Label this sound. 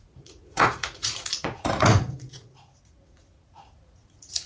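grater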